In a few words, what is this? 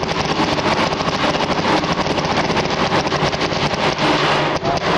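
paintball marker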